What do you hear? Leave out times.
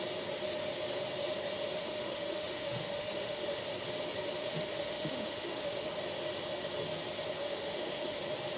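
Dental suction running with a steady hiss over a steady hum.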